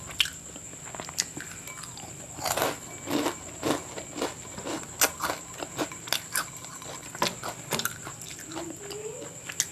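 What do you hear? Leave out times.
Close-miked crunching and chewing of Kurkure corn snack sticks, many sharp crunches one after another, with fingers picking pieces out of a glass bowl.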